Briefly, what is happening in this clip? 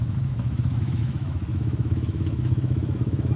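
An engine running steadily with an even, fast low pulse and no change in speed, along with a few faint clicks.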